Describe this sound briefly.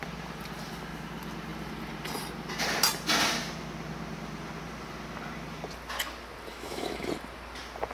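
Metal spoon clinking and scraping against a stainless steel bowl while stirring rice, a run of quick irregular taps, a few of them ringing briefly.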